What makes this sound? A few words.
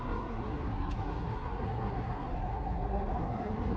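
kart engine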